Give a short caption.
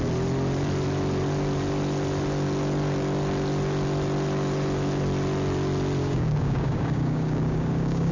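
Dune buggy engine running at steady revs while driving along a dirt track, under a constant loud hiss of wind and track noise.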